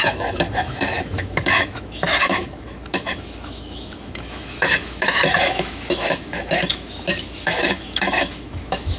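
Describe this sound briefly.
Metal spoon and fork clinking and scraping against a porcelain plate, scooping up the last of the food, in short clusters of clicks and scrapes with brief pauses between.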